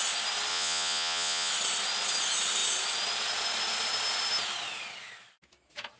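Circular saw mounted under a homemade table-saw top, running with a steady high whine as a plywood sheet is fed through the blade. About four and a half seconds in, the whine falls as the saw winds down, and soon after come two short knocks.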